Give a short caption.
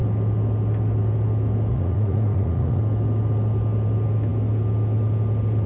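Airliner cabin noise during the climb after takeoff: the engines and the airflow make a steady, loud low drone with a thin, even whine above it.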